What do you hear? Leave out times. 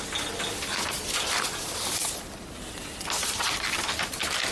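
Ballpoint pen scratching on paper and sheets of paper rustling and sliding on a glass tabletop as documents are signed: irregular short scratches and rubs.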